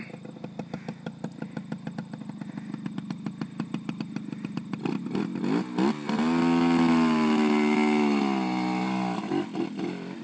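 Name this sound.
dirt bike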